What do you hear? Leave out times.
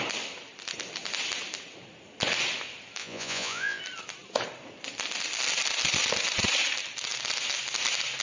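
Ground fountain firework (anar) spraying sparks: a loud crackling hiss with scattered sharp pops.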